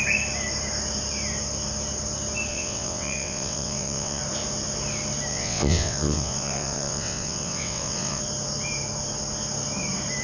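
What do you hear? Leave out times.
Evening outdoor ambience.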